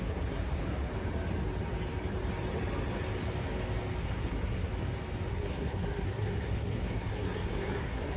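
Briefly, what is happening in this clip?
City street traffic at an intersection: cars and vans running and idling in a steady low rumble.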